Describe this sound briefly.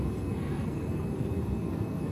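CNC oscillating knife cutting machine running as it cuts sponge foam.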